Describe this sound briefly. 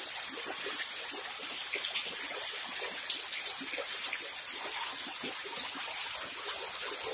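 Small waterfall, thin streams of water falling over a rock ledge into a shallow pool: steady trickling and splashing, with a few sharper drips standing out.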